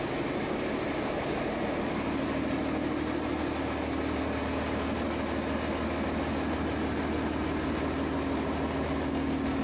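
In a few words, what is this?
diesel engine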